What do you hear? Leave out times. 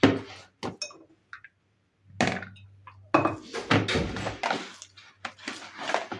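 Hands kneading a soft yeast dough, with a little oil worked in, in a plastic basin: irregular squishes and thuds as the dough is pressed and folded.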